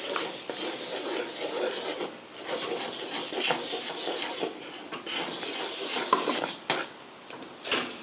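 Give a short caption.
Flat metal ladle stirring and scraping flour into hot water in an iron kadai, rasping against the pan in irregular strokes as the dough comes together.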